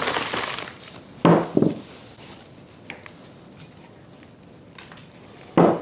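A plastic bag of potting mix rustles as soil is scooped from it. Then come two sharp knocks close together and another near the end, as terracotta pots and the philodendron root ball are handled.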